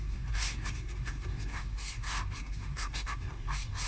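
Brush-pen tip dragged across paper in quick, short strokes, about three a second, giving a faint scratchy swish on each stroke.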